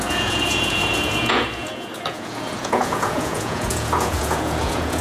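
Oil heating in a wok over a lit gas burner: a steady hiss, with three sharp knocks spread through it.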